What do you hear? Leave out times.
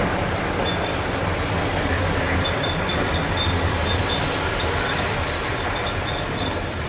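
Steel train wheels squealing against the rails as rolling stock moves slowly through the station.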